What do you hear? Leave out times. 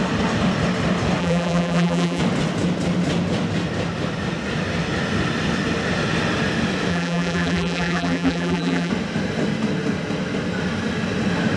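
Freight train of empty double-deck car-carrier wagons passing close by behind an electric locomotive.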